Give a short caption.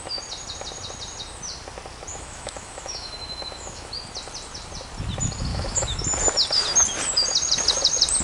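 A small songbird singing, repeating high, quick trilled phrases.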